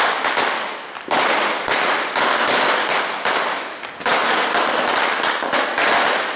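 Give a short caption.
Firecrackers going off on the ground in rapid, uneven volleys: three long runs of sharp bangs, each crack trailing off into a short echo.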